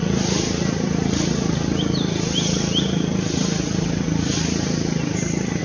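Outdoor forest ambience: a steady low hum under a thin high tone and high hissy pulses about once a second, with a few short high chirps about one and a half to two and a half seconds in.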